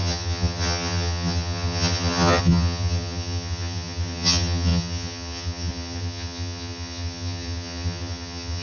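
Rustling handling noise as an adhesive rubber grip wrap and its paper backing are handled and peeled, with a soft knock about two seconds in and one sharp click about four seconds in, then only faint ticks.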